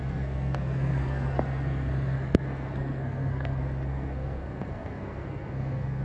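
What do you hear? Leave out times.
Heavy rain and passing cars on a flash-flooded city street, their tyres churning through deep standing water and throwing up spray, over a steady low traffic hum.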